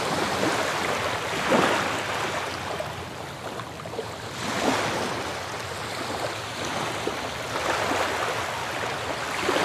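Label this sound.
ocean waves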